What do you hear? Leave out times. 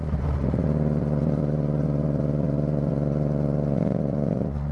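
2023 Yamaha XSR700's parallel-twin running through an Akrapovic carbon full exhaust system with the dB killer removed, heard from the rider's position while cruising. The engine note holds steady, with several brief dips where it breaks off and picks up again.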